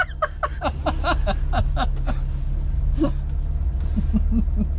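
A woman laughing hard in a quick run of short bursts, about four a second, that trails off after a couple of seconds. Lower, softer laughter comes near the end, over a steady low hum inside the car.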